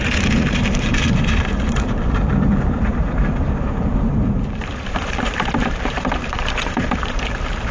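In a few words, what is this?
fox eating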